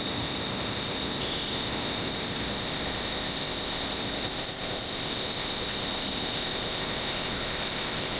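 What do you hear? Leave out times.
Tropical rainforest insect chorus: a steady shrill whine and a very high, rapidly pulsing trill.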